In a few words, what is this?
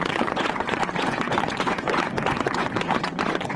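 crowd applause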